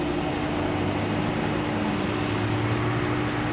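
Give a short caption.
Colored pencil scratching across paper in small shading strokes, over a steady low hum.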